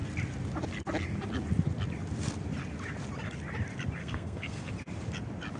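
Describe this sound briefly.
A flock of mallard ducks feeding on grass, quacking among themselves throughout, with scattered short clicks and rustles.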